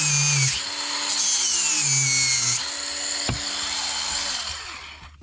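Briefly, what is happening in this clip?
Small high-speed power tool running on wood.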